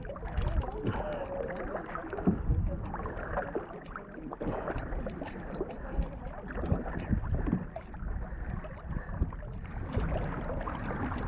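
Kayak paddle blades dipping and splashing in the water in irregular strokes, with water lapping against the hull of a sit-on-top kayak.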